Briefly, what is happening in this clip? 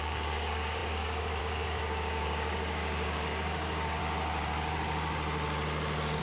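Farm tractor's diesel engine running steadily under heavy load while pulling a plough through wet, heavy clay soil.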